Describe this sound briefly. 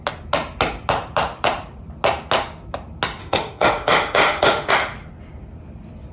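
Lasting pincers' hammer face tapping on a leather insole.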